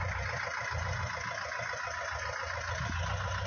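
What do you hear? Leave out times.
Diesel engine of an Eicher 312 tractor running under load as it pulls a loaded trailer, with a steady pulsing beat.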